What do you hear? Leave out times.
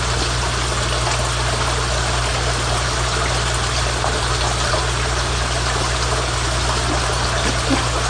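Water trickling and running steadily into a koi pond, with a low steady hum underneath. A few brief sharp sounds at the surface stand out.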